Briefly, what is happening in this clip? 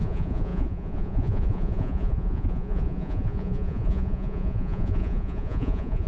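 Tractor engine running steadily, heard from inside the cab while driving on a rough dirt road, with frequent rattles and knocks from the cab over the bumps.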